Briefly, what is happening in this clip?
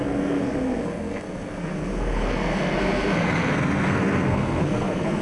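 A van drives past on a snowy street.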